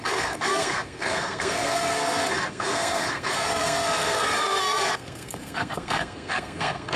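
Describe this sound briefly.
Cordless drill driver spinning a wood hole saw into plywood, its motor whining in stop-start trigger bursts.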